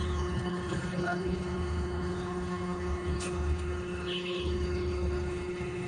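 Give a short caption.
Hot air rework gun blowing steadily with an electric hum, heating the underside of a phone circuit board to melt the solder under a memory card socket.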